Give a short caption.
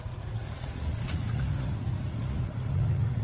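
Toyota Tacoma pickup engine revving up and easing off again and again as the truck pushes through a muddy, water-filled rut on a dirt trail, heard from outside the truck.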